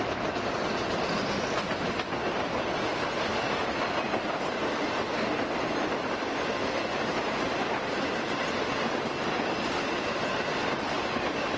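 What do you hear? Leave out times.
Norfolk Southern freight train passing close by.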